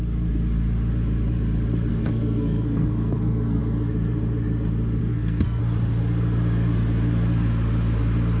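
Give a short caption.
McLaren MP4-12C's twin-turbo 3.8-litre V8 idling steadily.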